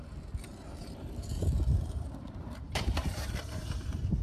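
Stunt scooter wheels rolling on asphalt, then sharp clacks about three seconds in as the scooter hits the concrete ledge, and another hit near the end.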